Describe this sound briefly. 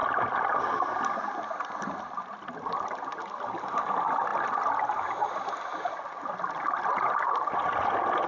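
Underwater sound recorded on a scuba dive.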